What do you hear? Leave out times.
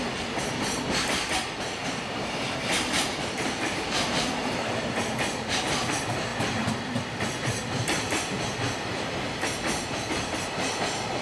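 Long freight train of container flat wagons passing at speed, its wheels clacking over rail joints in regular groups above a steady rumble.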